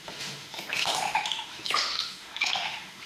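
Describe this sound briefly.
Soy milk poured from a carton into a glass measuring cup. It starts with uneven glugs and splashes.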